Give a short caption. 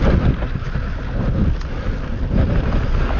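Mountain bike descending a rough enduro trail: tyres rumbling over dirt and rocks, with an irregular run of knocks and rattles from the bike as it hits bumps, and wind buffeting the microphone.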